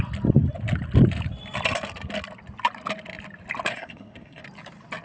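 Water sloshing and splashing in a steel bucket as hands rub and rinse black carrots, in irregular splashes and small clicks.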